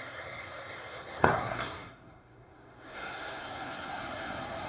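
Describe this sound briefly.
Cordless drill drilling a pilot hole into an ultralight's wing tip. The motor spins up and runs with a steady whine.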